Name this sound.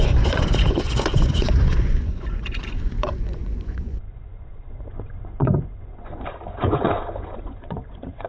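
water splash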